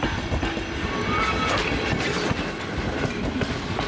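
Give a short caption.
A pair of EU07 electric locomotives rolls past slowly with a steady electric hum. For the rest of the time their PKP Intercity passenger coaches follow, wheels clicking steadily over the rail joints.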